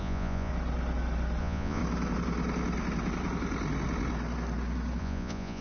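Mahindra Scorpio SUV's engine idling, a steady low hum.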